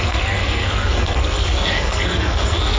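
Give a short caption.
Small birds chirping in open country, many short scattered calls over a steady low rumble.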